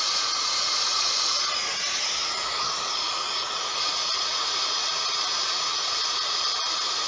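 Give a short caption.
Acetylene torch flame hissing steadily as it heats a copper refrigerant-line joint for brazing. The hiss shifts in tone a few times.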